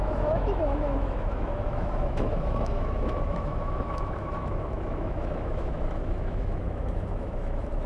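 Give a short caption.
Steady low rumble of idling vehicle engines in a traffic jam, with faint voices in the background.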